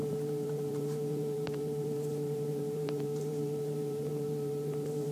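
A steady low hum made of a few fixed tones, unchanging throughout, with a couple of faint clicks about one and a half and three seconds in.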